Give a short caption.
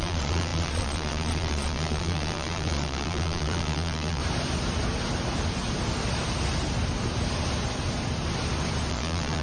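Steady, loud drone of a Chao Phraya express river boat under way: its engine running at cruising speed under the rush of water along the hull, with wind buffeting the microphone.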